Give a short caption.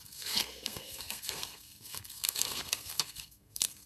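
Foam packing sleeve being pulled open by hand and a small plastic bag slid out of it, with irregular crinkling and tearing of the foam and plastic.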